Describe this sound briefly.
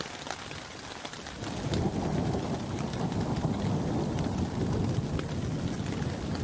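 Steady rain falling on a tarp tent roof, with many single drops ticking against the fabric.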